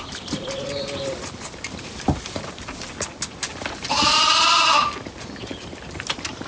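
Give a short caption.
Zwartbles lambs bleating.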